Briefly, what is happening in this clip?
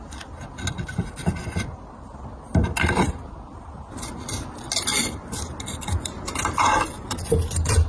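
A pressure washer jet hisses steadily on a rusty stove plate.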